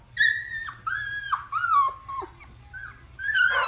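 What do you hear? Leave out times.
Very young puppies howling and whimpering.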